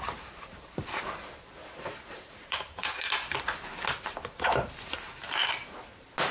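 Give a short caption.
Metal clicks and clinks as a Yamaha XT600 piston is worked off its connecting rod.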